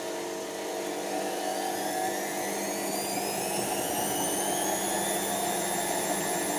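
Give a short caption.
Pro Action A105QW washing machine in its final 1000 rpm spin, its drum motor giving a steady mechanical hum.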